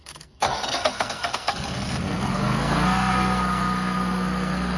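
A few light clicks, then about half a second in the engine of a Generac air-cooled home standby generator cranks and fires. Its pitch rises for about two seconds and settles into a steady run, the generator starting with a new mixer assembly and stepper motor fitted.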